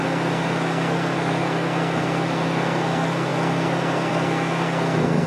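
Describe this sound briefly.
Honda EU2200i inverter generator's single-cylinder four-stroke engine running steadily.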